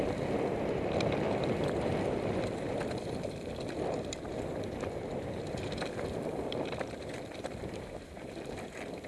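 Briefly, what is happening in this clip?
Mountain bike descending a grassy dirt trail: wind rushing over the microphone with the hiss of tyres rolling on the track.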